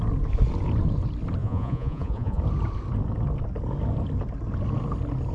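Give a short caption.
Sea water lapping against the plastic hull of a fishing kayak over a steady low rumble.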